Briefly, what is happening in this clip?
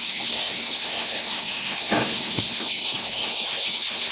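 Steady hiss of an automatic ring-seam welding machine welding rosette rings onto steel scaffolding standards.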